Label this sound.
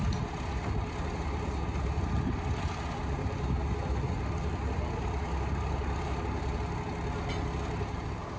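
aircraft engine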